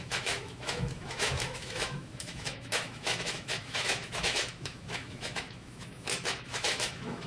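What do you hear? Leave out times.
Plastic multi-layer speedcube being turned rapidly in the hands: a dense, irregular stream of layer clicks and clacks over a faint steady low hum.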